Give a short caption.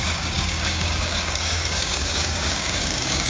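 Playcraft 0-4-0 model locomotive running steadily around the track with goods wagons in tow: a quiet, even motor hum with its wheels running on the rails.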